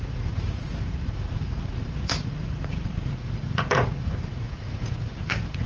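Sharp plastic clicks of felt-tip markers being handled: a marker cap snapping on, a double click as the marker is set down on a wooden desk, and another click a little later as the next marker is picked up, over a low room hum.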